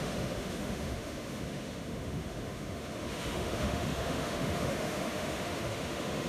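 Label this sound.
ocean surf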